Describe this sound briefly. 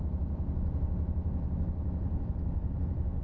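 Isuzu Gala III coach (KC-LV782R1) under way, its 12PE1 V12 diesel engine running at a steady pitch.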